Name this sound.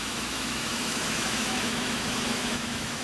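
bus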